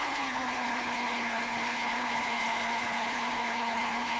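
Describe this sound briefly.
The O.S. 21 RXM nitro glow engine of an RC model power boat, a small two-stroke, running flat out at a steady high-pitched scream.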